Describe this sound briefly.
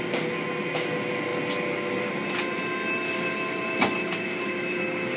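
Automatic tunnel car wash running.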